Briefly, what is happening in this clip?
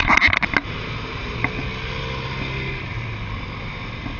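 Wind buffeting and crackling on the microphone of a camera mounted on a moving scooter, over a rush of road noise.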